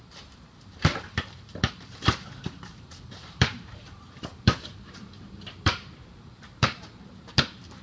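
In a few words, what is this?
basketball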